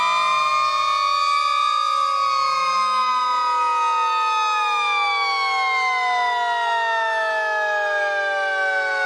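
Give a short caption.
Several fire engine sirens wailing together as the trucks pass, their pitches slowly rising and falling over one another.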